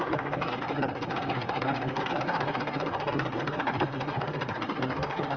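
Burning washing machine running, its motor and drum spinning with a steady mechanical noise.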